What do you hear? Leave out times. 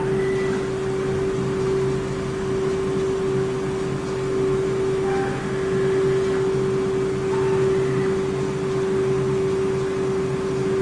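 BKN-S82 soft-serve ice cream machine running while it dispenses, a steady hum from its compressors and motors with one strong held tone.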